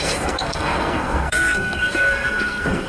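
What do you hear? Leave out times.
Eating sounds: wooden chopsticks clicking and scraping against a ceramic rice bowl, with mouthfuls of rice and chicken giblets being chewed.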